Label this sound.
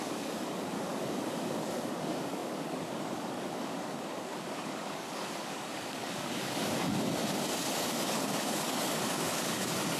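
ocean waves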